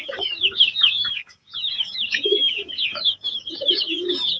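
A flock of young chickens peeping: many short, high, falling calls overlapping one another, with a brief lull about one and a half seconds in and some lower calls mixed in later.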